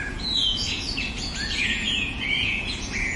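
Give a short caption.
Birds singing.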